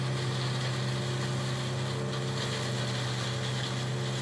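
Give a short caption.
Caterpillar 226B skid-steer diesel engine running steadily under load, driving a hydraulic front flail shredder that is cutting through tall reeds.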